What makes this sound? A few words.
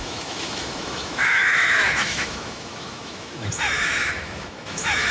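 crow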